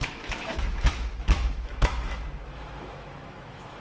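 Five sharp thuds in the first two seconds over a brief low rumble, dying away to a faint steady hum.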